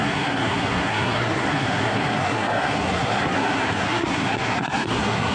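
Steady rush and roar of a waterfall plunging into its pool in heavy flow a day after a typhoon. A few brief knocks come about four and a half seconds in.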